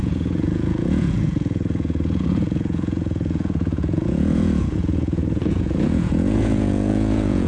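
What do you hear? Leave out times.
Dirt bike engine running under load, its revs rising and falling over and over as the throttle is worked.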